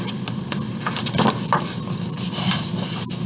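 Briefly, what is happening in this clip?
Pages of a large hardcover picture book being turned and handled: a few sharp paper rustles and taps.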